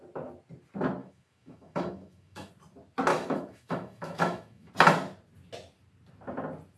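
Wooden parts of a knock-down bookshelf knocking and clunking together and against the table saw top as the side frame is stood up and fitted onto the shelf boards. There are a dozen or so irregular knocks, the loudest about five seconds in.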